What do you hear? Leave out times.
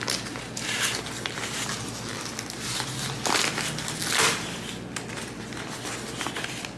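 White plant shipping packaging being opened by hand and pulled off the plant: continuous crinkling with sharp rips and crackles.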